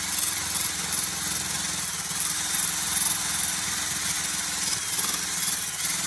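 A power drill running steadily with a small brush wheel spinning against the hard plastic top of a solar sidewalk light, lightly buffing out the sanded, weathered cloudy plastic over the solar cell.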